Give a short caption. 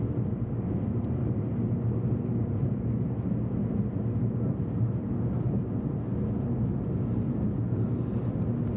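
Interior running noise of a JR East E257 series 500-subseries electric limited express train at speed, heard from a passenger seat: a steady low hum with a few held low tones and no let-up.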